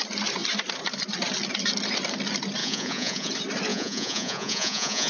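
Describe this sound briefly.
Industrial shredder running: a steady machine hum under dense, continuous crackling and crunching as material is broken up.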